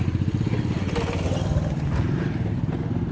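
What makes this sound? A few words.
motorcycle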